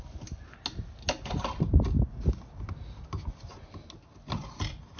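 Handling noise as a plastic fuel pump assembly is lowered into a car's fuel tank opening and worked into place: irregular clicks, knocks and rubbing, loudest about two seconds in.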